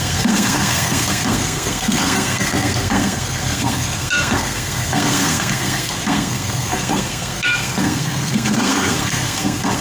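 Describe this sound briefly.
Steel ladle stirring thick chickpea curry in a metal pot, in repeated scraping strokes with a few sharp metallic clinks against the pot, over a steady low hiss.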